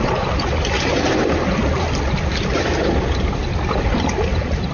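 River water flowing over rocks, a steady rush with small irregular splashes.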